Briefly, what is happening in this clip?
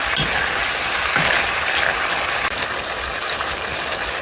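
Stir-fried pork sizzling faintly in a nonstick wok while a wooden spatula stirs and scrapes through it, with four sharp knocks spread through the stretch.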